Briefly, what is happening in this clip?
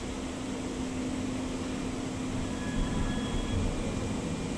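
Siemens S200 light rail vehicle heard from inside the car as it rolls slowly: a steady low hum over wheel-on-rail rumble.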